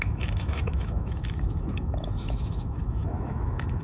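Metal screw cap of a green glass bottle of Chungha rice wine twisted open: its seal breaks with one sharp click, followed by a few faint small clicks and rustles over a low steady rumble.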